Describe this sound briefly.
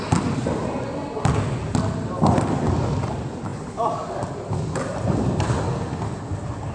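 A basketball bouncing irregularly on a hardwood gym floor, with players' footsteps, in a large gym.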